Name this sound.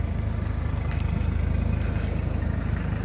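car engine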